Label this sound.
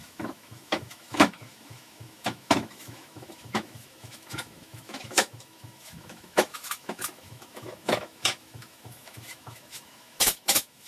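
cordless drill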